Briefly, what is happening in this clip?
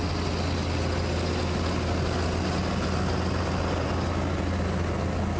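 A Cat Challenger 55 tracked tractor pulls an Underhaug 2600 potato harvester, giving a steady, heavy diesel drone mixed with the harvester's machinery noise.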